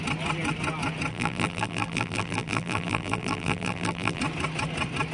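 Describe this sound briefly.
A small fishing boat's inboard engine idling with a rapid, even chugging beat that does not change.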